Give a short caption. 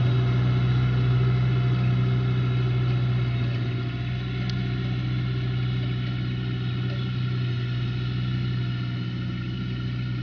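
John Deere 5090M tractor's four-cylinder diesel engine working steadily under load as it pulls a plough through wet, heavy mud. A constant low drone that grows gradually fainter as the tractor moves away.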